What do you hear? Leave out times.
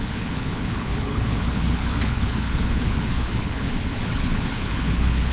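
Cabin noise of a Solaris city bus driving in heavy rain: engine running and tyres hissing on the wet road, with rain on the bus.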